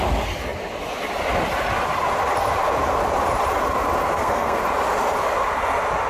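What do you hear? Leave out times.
Diesel-hauled passenger train, with an SU45 diesel locomotive, running on the rails.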